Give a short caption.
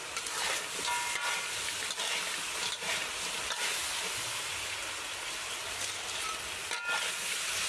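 Chicken pieces frying in a hot pan. A run of sharp clinks and knocks comes first.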